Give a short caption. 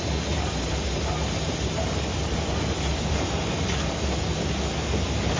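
Southern Railway 4501, a 2-8-0 steam locomotive, under way, heard from inside its cab: a steady rumble of the engine and wheels on the rails with steam hissing.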